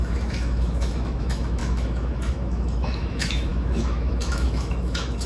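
People eating close to the microphone: irregular chewing and lip-smack clicks over a steady low hum.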